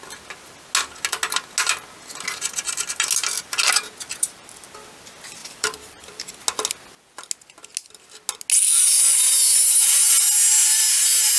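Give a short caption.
Cordless angle grinder grinding steel sheet metal in three bursts.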